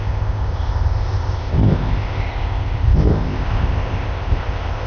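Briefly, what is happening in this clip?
Wind buffeting the microphone with a heavy, steady low rumble, over traffic driving on a snow-covered road.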